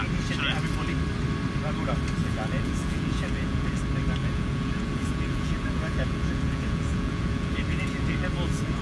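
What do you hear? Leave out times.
Airbus A380 cabin noise while taxiing: a steady low rumble with a couple of steady tones, and faint voices in the background.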